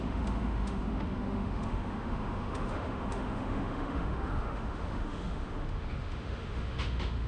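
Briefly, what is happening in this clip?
Steady low rumble of riding noise on a moving e-bike among street traffic, with a few brief clicks and rattles along the way.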